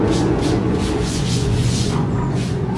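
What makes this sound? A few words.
rag wiping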